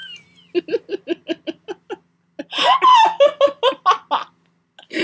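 Girls laughing: a quick run of short breathy ha-ha pulses, several a second, then a louder, higher burst of laughter about two and a half seconds in.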